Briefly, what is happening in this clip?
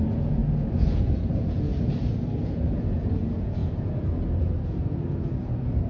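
Scania K230UB single-deck bus heard from inside the cabin while riding: its rear-mounted diesel engine running with a low hum and a whine that rises and falls in pitch as the bus speeds up and slows, with a few short rattles.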